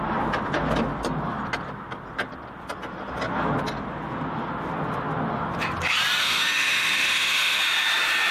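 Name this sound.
angle grinder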